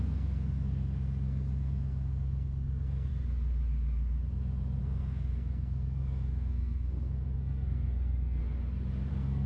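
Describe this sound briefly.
1993 Ford SVT Lightning's 5.8-litre V8 running at idle, steady throughout.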